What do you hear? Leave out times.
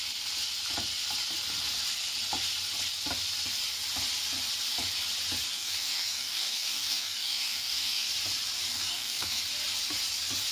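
Chicken breast pieces sizzling in hot oil in a frying pan, a steady hiss. A spatula stirs and turns them throughout, with frequent short clicks and scrapes against the pan.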